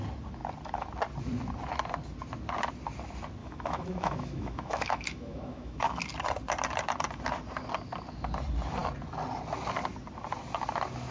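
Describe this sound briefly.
Toy truck and trailer being handled and pushed on a carpet: irregular small clicks, taps and rattles of the toy's parts, with light scraping.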